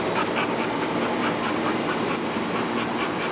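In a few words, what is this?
dog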